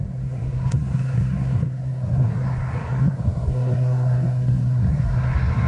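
Beechcraft Bonanza V35's six-cylinder piston engine and propeller giving a steady drone over a low rumble as the plane approaches on final to land, growing slightly louder.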